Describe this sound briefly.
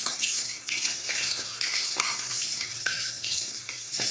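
Batter-coated paneer bread pakoras deep-frying in hot oil in a kadai: a steady sizzling hiss full of crackles and pops.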